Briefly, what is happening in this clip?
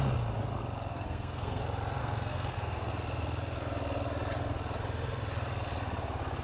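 2018 KTM 500 EXC-F single-cylinder four-stroke dirt bike engine running at low revs while ridden slowly.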